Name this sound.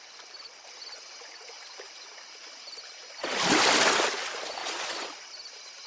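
splash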